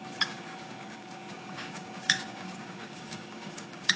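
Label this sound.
treadmill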